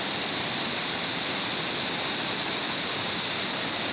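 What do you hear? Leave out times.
Whitewater of a waterfall rapid rushing down a narrow channel, a loud steady rush of water.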